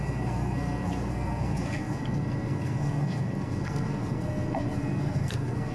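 Steady low hum of shop machinery such as refrigerated coolers, with its deepest part dropping away about one and a half seconds in. A few light clicks and taps come from chopsticks and a paper noodle cup being handled during eating.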